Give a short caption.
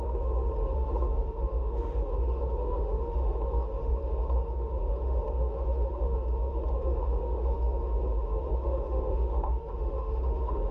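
Steady wind rush and road rumble on the microphone of a moving bicycle.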